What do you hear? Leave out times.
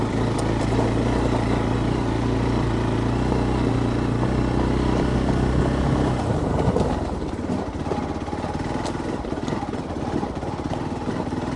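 Hero Xpulse 200 single-cylinder motorcycle engine running under way on rough off-road ground. The engine note holds steady for stretches and breaks up and shifts between them. Frequent knocks and clatter come from the rocky track.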